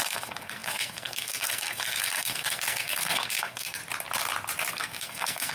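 Crinkly plastic bag of Zoom Baby Brush Hog soft plastic baits being handled and squeezed: a dense crackling that thins out near the end.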